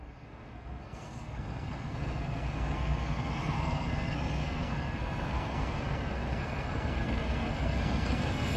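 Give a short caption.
Class 47 diesel locomotive 47449 working a train past.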